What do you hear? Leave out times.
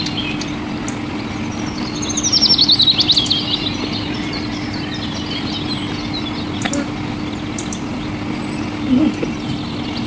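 Birds chirping in the background.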